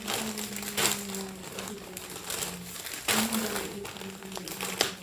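Plastic clothing packaging crinkling and rustling as folded T-shirts are handled and unwrapped, with several sharper crackles.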